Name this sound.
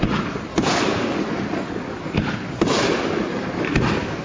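fireworks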